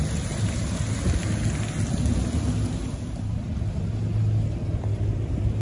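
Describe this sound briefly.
Fountain water splashing steadily into its stone basin, with a low rumble of wind buffeting the microphone.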